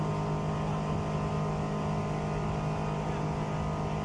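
Honda 225 four-stroke V6 outboard motor running steadily at full throttle, holding one even pitch, over the rush of the boat's wake and spray.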